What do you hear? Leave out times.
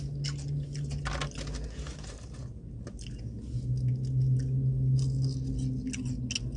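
A person chewing and biting crunchy food close to the microphone, with many short crackly crunches, over a steady low hum.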